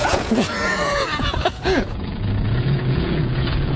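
Sur-Ron Light Bee electric dirt bike ridden hard around a dirt berm: its electric motor whines, the pitch rising and falling with the throttle, over the noise of the tyres tearing through loose dirt. About two seconds in the whine gives way to a lower, steadier hum.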